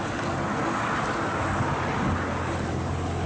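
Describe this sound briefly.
Road traffic beside the path: a steady low engine hum.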